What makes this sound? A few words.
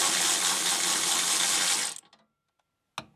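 power ratchet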